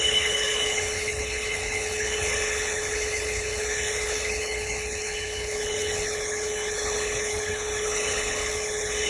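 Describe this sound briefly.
THISWORX 12-volt handheld car vacuum running steadily with a constant whine, its nozzle sucking up crumbs and grit from car floor carpet.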